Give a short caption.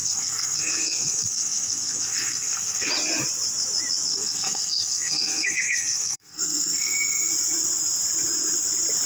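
A steady, high-pitched chorus of insects, cricket- or cicada-like, with scattered short bird chirps over it and a few faint clicks.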